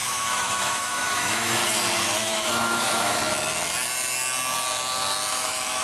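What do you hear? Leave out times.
Engines of several MiniGP pocket bikes racing past, a high-pitched buzz of overlapping engine notes that rise and fall as the riders rev and go by.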